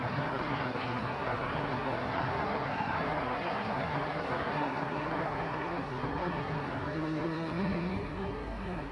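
Engine of a vintage front-engined coach running as it drives slowly past close by. Its engine note rises a little near the end as it passes, then fades.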